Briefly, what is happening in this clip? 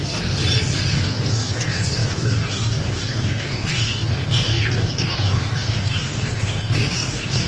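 Continuous chatter of many birds chirping and squawking, over a low steady hum.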